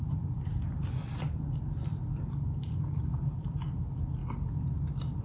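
Close-up chewing of a double cheeseburger: small wet mouth clicks and smacks over a steady low hum.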